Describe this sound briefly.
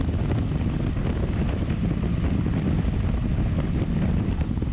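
Blériot XI-2 monoplane in flight: its engine running steadily, mixed with the rush of airflow over the airframe and microphone.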